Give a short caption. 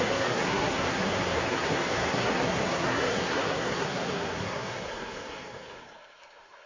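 Waterfall plunging into a rock pool.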